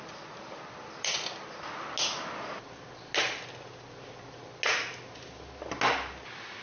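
Wire cutters snipping through 16-gauge round brass wire, one piece at a time: about six sharp snips, roughly one a second.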